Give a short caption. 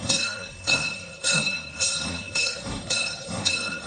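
Narrow-gauge steam locomotive 099 903-7 working a train past at low speed.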